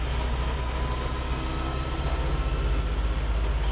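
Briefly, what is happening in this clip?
LS XU5055 tractor's diesel engine running steadily while the tractor drives, heard from inside the closed cab, with a faint high whine that drifts slowly up and down in pitch over the engine note.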